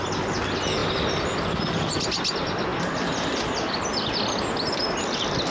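Small birds chirping and singing, many short high calls scattered over a steady outdoor background hiss. A few sharp clicks come together about one and a half seconds in.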